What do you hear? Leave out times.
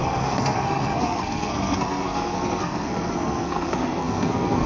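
Small outboard motor running at speed on a passing boat.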